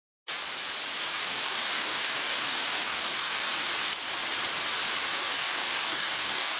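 Rushing water of a rocky mountain stream and small waterfall, a steady hiss that cuts in and out abruptly, with one brief tick about three and a half seconds in.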